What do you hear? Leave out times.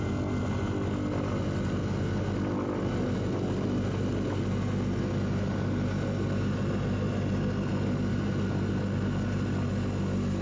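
Douglas DC-3's radial piston engines running steadily at run-up power, heard from inside the cockpit.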